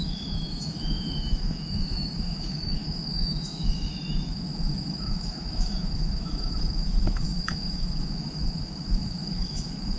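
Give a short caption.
Insects droning steadily on one high pitch.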